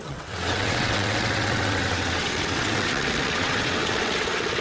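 Engine of a small pickup-style milk van, coming in suddenly about half a second in and then running steadily as the van pulls away.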